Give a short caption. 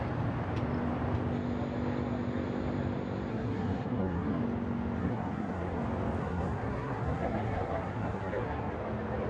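Jet airliner engines running at climb power as twin-engine airliners depart, a steady rumbling roar.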